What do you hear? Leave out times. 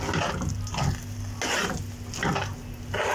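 Metal spatula stirring and scraping a thick grated-potato and semolina mixture around a frying pan on the heat, about five strokes, with a light sizzle as the last water cooks off.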